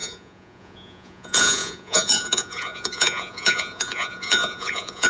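A metal spoon stirring a liquid dressing in a small ceramic bowl, clinking against the bowl's sides. After a brief scrape just before one and a half seconds in, it settles into quick strikes, two or three a second, with the bowl ringing between them.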